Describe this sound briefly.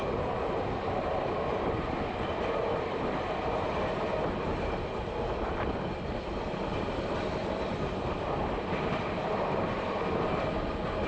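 A 1920s Milan Series 1500 tram running along the street, its steel wheels clattering on the rails and its old body rattling steadily.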